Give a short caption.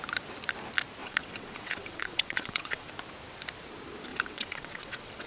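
Red fox chewing food taken from a hand: rapid, irregular crunching clicks of its jaws close to the microphone.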